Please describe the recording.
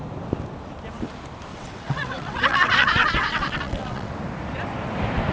Soundscapes > Urban
Sea waves crashing on some south american shore
field-recording, people